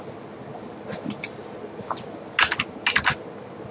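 Computer keyboard keystrokes while editing code: a couple of isolated taps about a second in, then a quicker cluster of about five keypresses in the second half.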